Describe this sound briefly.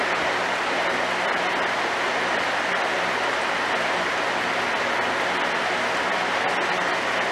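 Aquarium filter running: a steady, even rush of moving water with a faint low hum under it.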